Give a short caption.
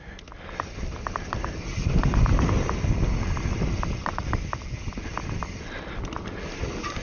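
Mountain bike rolling down a rocky dirt trail.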